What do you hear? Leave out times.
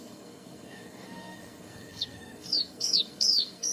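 Day-old Rhode Island Red chicks peeping.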